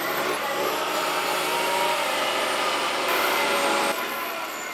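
Caterpillar 938 wheel loader's diesel engine running under work, its pitch rising and falling as it revs. About four seconds in the low rumble stops abruptly, leaving a quieter, thinner sound.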